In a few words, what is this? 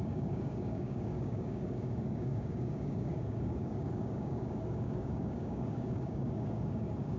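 airplane cabin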